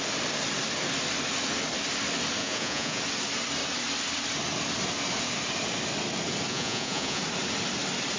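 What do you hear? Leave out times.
High-pressure water jet from a spray wand hissing steadily as it blasts mud off a truck's door sill and floor, with a steady pump hum underneath.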